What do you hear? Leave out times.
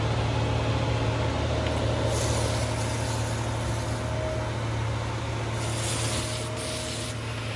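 Vactor 2100 sewer truck's engine and high-pressure water pump running steadily.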